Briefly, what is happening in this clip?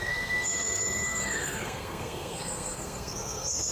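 Birds chirping and trilling in many short high-pitched calls over a low hiss of outdoor background noise.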